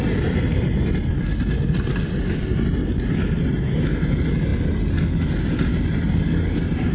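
Steady low rumble of a vehicle's engine and tyres, heard from inside the cabin while driving along a snow-covered road.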